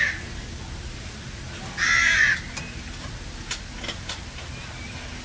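A bird calling twice, each call about half a second long, about two seconds apart. A few faint clicks follow as brake pads are pressed into the caliper bracket.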